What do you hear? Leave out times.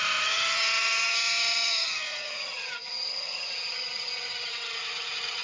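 Handheld rotary tool running at high speed, a continuous whine whose pitch keeps dipping and recovering as the spinning bit is pressed against the rusty steel of an old monkey wrench part to clean it up.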